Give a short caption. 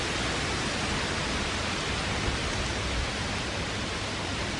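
Steady, even hiss of outdoor background noise with no distinct event.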